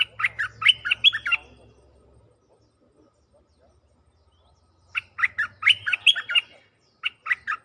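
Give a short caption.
Bulbul (merbah lekir) calling.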